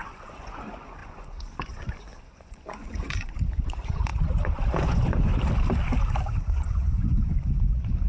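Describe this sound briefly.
Wind rumbling on the microphone over moving pond water, with a run of small splashes and drips.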